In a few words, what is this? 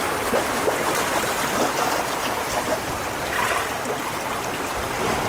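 ocean waves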